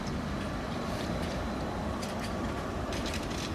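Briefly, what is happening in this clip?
City street traffic with an articulated electric trolleybus passing close by: a steady low rumble of tyres and traffic.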